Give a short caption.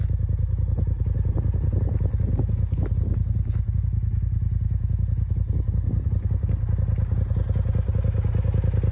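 Polaris RZR side-by-side engine idling, a steady low rumble with no change in pace.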